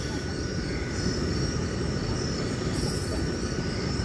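Crickets chirping steadily in a high, continuous chorus over a low, even rumble.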